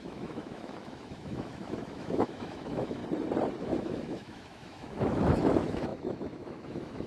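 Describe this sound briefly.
Wind buffeting the microphone in gusts.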